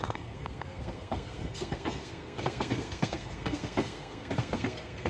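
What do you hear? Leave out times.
Diesel train on the move.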